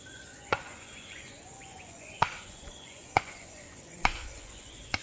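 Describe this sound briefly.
Cleaver chopping on a wooden cutting board.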